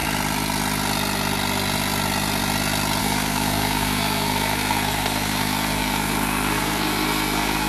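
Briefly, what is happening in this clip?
Diesel tractor engines running hard under pulling load.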